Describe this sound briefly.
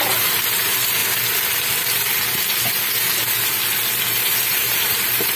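Chopped onion and whole spices frying in hot oil in an aluminium pot: a steady sizzle.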